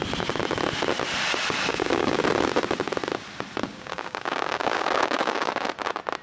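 Fireworks barrage: a rapid run of sharp bangs and crackling over a dense hiss, heaviest in the first few seconds, easing for a moment near the middle, then going on more thinly.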